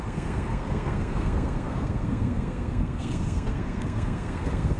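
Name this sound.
wind noise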